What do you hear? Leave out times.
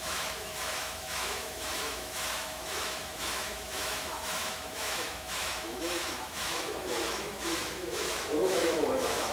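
JR Kyushu 8620-class steam locomotive pulling slowly into a station platform, with a low rumble and hiss and the voices of a waiting crowd.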